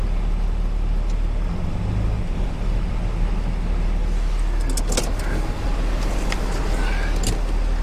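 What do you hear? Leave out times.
Ford Super Duty rollback truck driving at highway speed, heard from inside the cab: a steady low drone of engine and road noise.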